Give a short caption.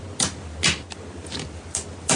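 Slime being squeezed and pressed by hand. First a red slime crackles densely.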